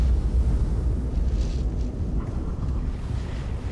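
Mountain wind buffeting the microphone: a steady deep rumble with a faint hiss above it.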